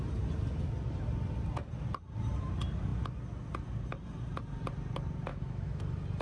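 A cleaver chopping on a cutting block in a steady rhythm, about two to three strokes a second, starting about one and a half seconds in. Under it runs a low, steady rumble of street noise.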